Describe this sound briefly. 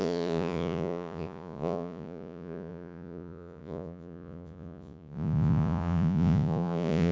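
Turbocharged Nissan 370Z's 3.7-litre V6 on a new downpipe exhaust, accelerating hard. The engine pitch climbs in two long pulls.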